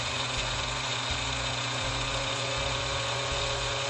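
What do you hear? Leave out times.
Small cup-style electric blender running steadily, grinding dry turtle food pellets into powder.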